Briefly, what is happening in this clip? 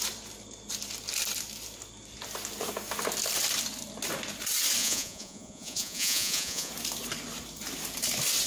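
Plastic ice-cream bar wrapper crinkling in repeated irregular bursts as it is peeled off the bar.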